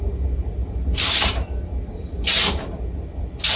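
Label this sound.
ratchet wrench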